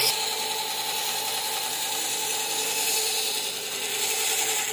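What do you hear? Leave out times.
Band saw running and cutting lengthwise through an old, weathered railway sleeper, the blade rasping steadily through the wood. The sound changes abruptly several times.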